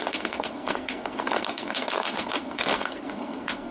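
Plastic snack bag of cotton candy crinkling as it is picked up and handled: a quick run of sharp crackles that thins out after about three seconds.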